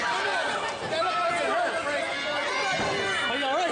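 Crowd chatter: several spectators' voices talking over one another, none clear enough to follow, in a large hall.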